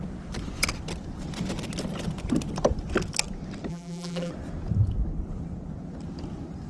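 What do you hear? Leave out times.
Fishing gear being handled in a plastic kayak: scattered clicks and knocks of the landing net and rod against the hull.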